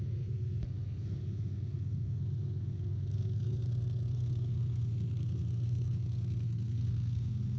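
The LS-swapped 6.0 V8 of a lifted Jeep Wrangler YJ, fitted with headers, running steadily as it drives through deep water. It makes a low drone that gets a little louder about three seconds in.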